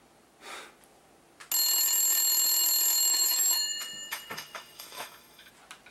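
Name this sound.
telephone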